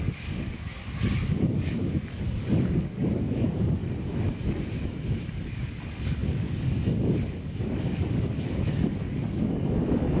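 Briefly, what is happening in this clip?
Heavy wind buffeting the microphone over a DR class 52.80 steam locomotive moving slowly and hissing steam from its cylinders.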